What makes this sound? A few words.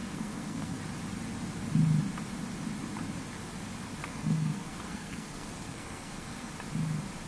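looped recording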